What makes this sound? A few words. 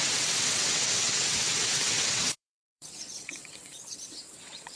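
rushing noise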